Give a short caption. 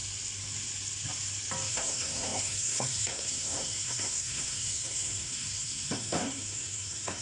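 Diced meat sizzling steadily in oil in a nonstick frying pan, stirred with a wooden spatula that scrapes and taps against the pan in irregular strokes. A steady low hum runs underneath.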